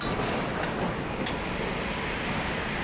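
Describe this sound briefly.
Van assembly plant floor ambience.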